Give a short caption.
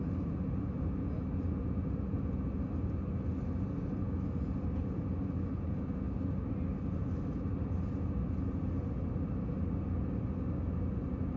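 Cabin noise of an Airbus A319 in cruise, heard from a seat beside its CFM56 turbofan engine: a loud, steady jet drone and airflow rush with a few constant low hum tones.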